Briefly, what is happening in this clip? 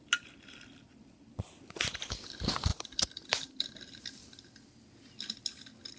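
Matchbox die-cast toy cars pushed by hand along a wooden ledge: the small wheels roll and scrape over the wood grain in irregular crunchy rasps and clicks.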